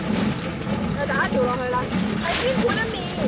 threshing machine
Stereo recording in a farm on iPhone SE with Zoom iQ5 and HandyRec. App.
Hong-Kong, threshing-machine, Rice, field-recording